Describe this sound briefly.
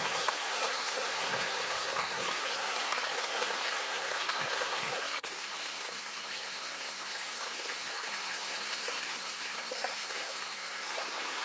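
Shallow mountain stream at very low flow, trickling over rocks in a steady watery hiss. There are faint low bumps now and then.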